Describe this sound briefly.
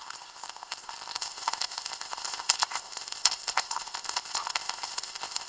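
Small tarot cards being dealt and laid out in rows on a table: irregular soft taps and clicks of card on card and tabletop, coming in clusters.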